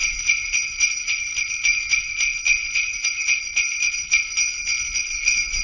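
Sleigh bells jingling with a steady, rhythmic shake, a bright high ringing.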